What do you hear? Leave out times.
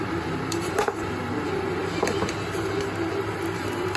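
Black slotted spatula stir-frying food in a nonstick wok over a hot cooktop: a steady light sizzle, with sharp clacks of the spatula against the pan.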